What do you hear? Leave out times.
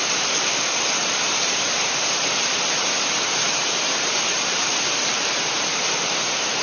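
Steady, even rushing hiss with no rhythm or change, brightest in the high treble.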